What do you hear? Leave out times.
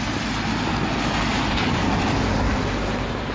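A van drives past on a wet road, its tyres hissing on the wet asphalt.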